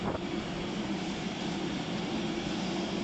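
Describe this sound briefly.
Strong wind buffeting the microphone in gusts.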